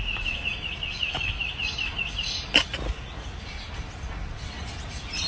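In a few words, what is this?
animal call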